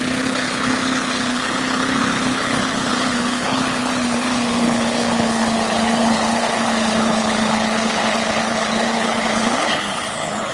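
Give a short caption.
Pro street diesel pickup truck pulling a sled at full throttle.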